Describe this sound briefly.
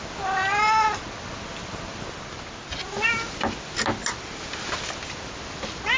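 Siamese cat meowing.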